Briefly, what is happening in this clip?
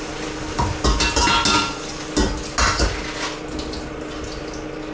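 Kitchenware clattering: pots, a bowl and utensils knocked and set down in a string of separate clanks, with stretches of running tap water as baby spinach is rinsed, over a steady low hum.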